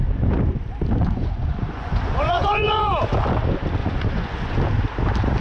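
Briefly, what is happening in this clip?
Wind buffeting the microphone of a bicycle-mounted action camera riding at speed in a bunch of road cyclists, a loud steady low rumble.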